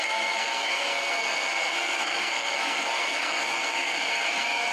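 Preethi Zodiac mixer-grinder motor running its food-processor slicing blade, shredding cabbage pressed down the feed tube. A steady high whine that rises slightly in pitch just after switch-on, then holds level.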